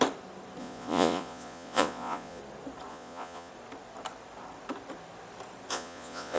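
Epson EB-X06 projector being turned over by hand on a wooden bench: a handful of light, irregular clicks and knocks from its plastic casing, roughly one a second.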